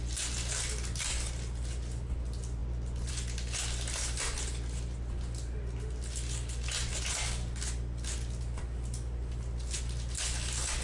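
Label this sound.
card packs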